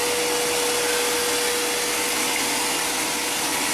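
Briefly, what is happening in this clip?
Electric vacuum cleaner running steadily.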